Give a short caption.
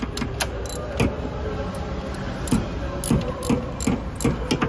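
Ratchet wrench clicking in short irregular strokes as a spark plug is tightened.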